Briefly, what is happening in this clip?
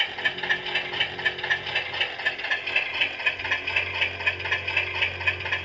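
Garden-railway diesel locomotive's engine running with a fast, even rattle.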